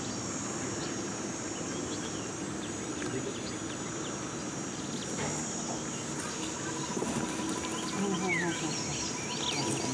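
A steady high-pitched drone of insects, with short bird chirps joining in over the second half.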